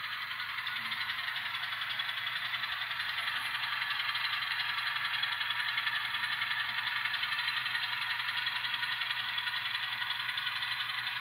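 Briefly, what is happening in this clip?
An N scale model train running on the layout track.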